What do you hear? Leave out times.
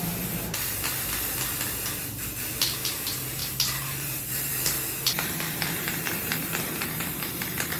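Aerosol spray can spraying lacquer.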